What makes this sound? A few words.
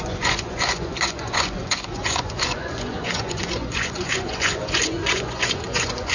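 fish scaling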